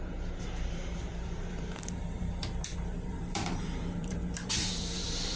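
Steady low hum and rumble of an M7 railcar, with a few clicks and knocks as the plastic toilet seat is handled and lifted. About four and a half seconds in, a steady hiss starts.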